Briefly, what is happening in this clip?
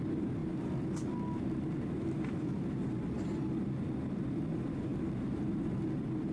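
Steady, loud low rumble of a Boeing 767-300 airliner's jet engines and airflow, holding an even level throughout.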